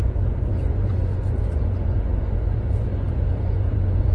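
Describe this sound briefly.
Proton X70's engine idling, heard from inside the cabin as a steady low hum.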